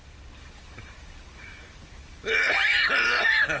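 A man laughing hoarsely, one short burst of a few breaths about two and a half seconds in.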